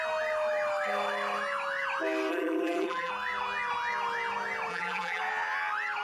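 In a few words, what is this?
siren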